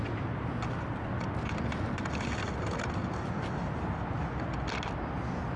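Steady outdoor street and traffic noise, with a handful of short sharp clicks and rattles around two to three seconds in and a louder pair about five seconds in.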